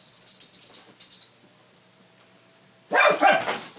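Beagle barking: a loud quick double bark about three seconds in, after a second or so of faint clicking.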